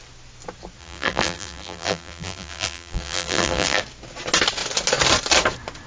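Clear photopolymer stamps being handled: peeled off their plastic carrier sheet and pressed onto an acrylic block, giving irregular small plastic clicks, taps and crinkles, busiest in the second half.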